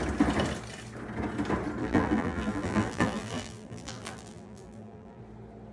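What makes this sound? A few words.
ice dispenser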